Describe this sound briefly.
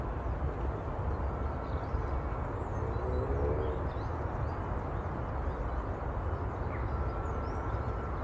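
Steady outdoor background of low rumble and hiss, with faint, scattered high bird chirps.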